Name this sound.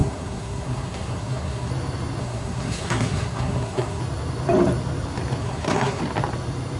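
cooking pot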